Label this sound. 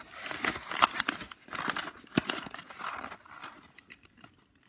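candy wrapper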